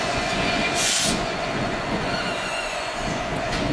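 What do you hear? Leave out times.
GBRf Class 66 diesel locomotive moving slowly as a light engine, its two-stroke V12 diesel engine running with an uneven low pulsing.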